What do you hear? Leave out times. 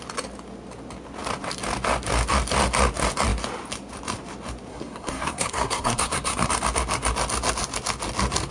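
A knife sawing back and forth through the crisp crust and crumb of a home-baked no-knead loaf on a wooden cutting board. The quick strokes come in several bouts with short pauses between them.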